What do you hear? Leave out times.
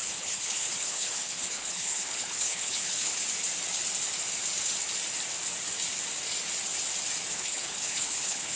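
Rain falling steadily: an even, bright hiss with the faint ticks of single drops.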